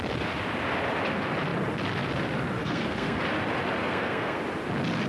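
Naval gunfire and shell bursts, a dense, continuous din of battle that starts suddenly, dips briefly and surges again about four and a half seconds in.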